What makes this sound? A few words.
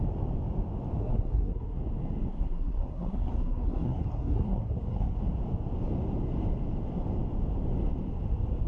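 wind noise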